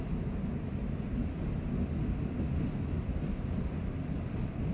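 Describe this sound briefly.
R46 subway car running on the track, heard from inside the car.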